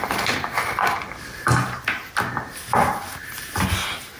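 Chunks of broken chocolate handled on a wooden chopping board and dropped into a stainless steel saucepan: a scatter of light, irregular knocks and clinks.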